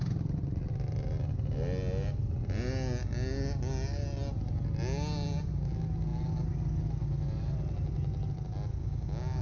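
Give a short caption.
Small off-road engines of ATVs and a dirt bike running: a loud, steady low idle throughout, with several short revs that rise and fall in pitch.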